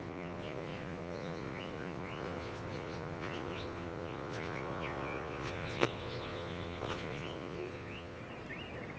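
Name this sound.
birds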